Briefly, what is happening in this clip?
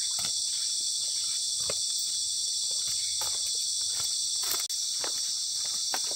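Steady high-pitched insect chorus, with scattered soft knocks and clicks over it.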